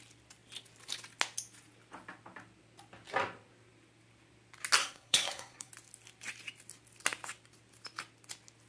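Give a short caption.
Slime squeezed and stretched by hand, giving irregular sticky pops and crackles at uneven intervals, some much louder than others.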